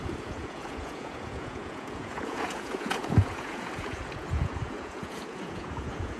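River water running over a stony shallow bed, an even rushing hiss. A few short knocks and clicks about two and a half to three and a half seconds in, with fainter ones later.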